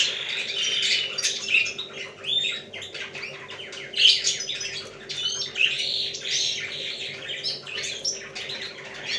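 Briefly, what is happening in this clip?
Many small birds chirping and twittering busily and without pause, over a steady low hum.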